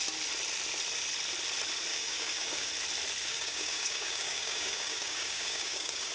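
Whole quails sizzling and crackling steadily in hot oil in an aluminium pot while a steel ladle turns them, with one sharp knock near the end.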